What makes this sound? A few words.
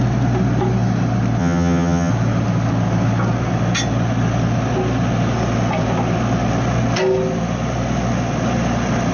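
excavator engine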